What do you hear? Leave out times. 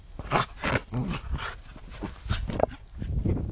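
Two West Highland White Terriers scuffling over a basketball.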